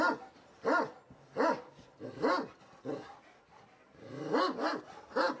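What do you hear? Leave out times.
Kangal dog barking in a long series of short, fairly high barks.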